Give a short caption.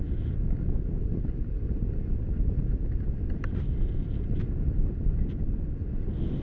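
Airflow buffeting a hand-held camera's microphone in tandem paraglider flight: a loud, steady, low rumble that wavers without letting up.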